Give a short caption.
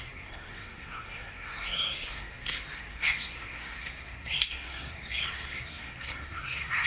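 African grey parrots calling: a continual run of short chirps, whistles and squawks, with sharp clicks scattered among them.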